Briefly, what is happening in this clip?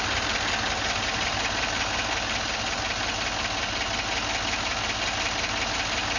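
The 1957 Ford Thunderbird E-code's 312 V8, fed by two four-barrel carburetors, idling steadily, heard from over the open engine bay.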